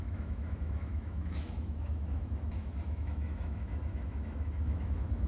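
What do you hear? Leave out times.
A steady low rumble.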